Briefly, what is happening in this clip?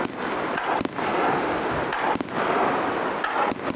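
Aerial fireworks display going off.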